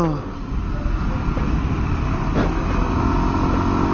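Yamaha NMAX 155 scooter's single-cylinder engine running at a steady cruise, heard from an on-board camera as a constant low hum.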